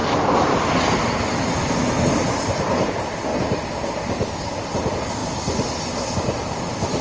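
Passenger train running past on the tracks below, a steady noise of wheels on rail.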